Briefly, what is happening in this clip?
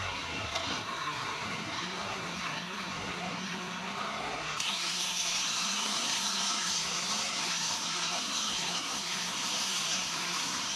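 Electric angle grinder running continuously as it cuts into a concrete wall.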